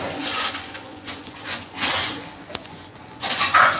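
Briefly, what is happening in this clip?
Thin clear plastic bag crinkling and rustling in irregular bursts as a kitten wriggles and plays inside it.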